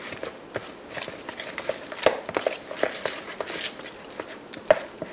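Metal fork stirring thick, melted mozzarella and cream cheese in a plastic mixing bowl: irregular clicks and scrapes of the fork against the bowl.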